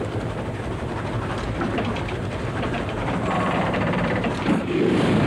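A steam train whistle sounding a chord of several steady notes cuts off just after the start. Then a steam train running at speed with a dense rumble and patches of rhythmic clatter, louder toward the end.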